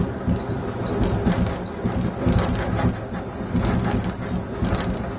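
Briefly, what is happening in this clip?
ČD class 854 diesel railcar heard from the driver's cab, running at speed: a steady diesel engine drone and wheel rumble, with irregular clicks and knocks from the wheels passing over the track.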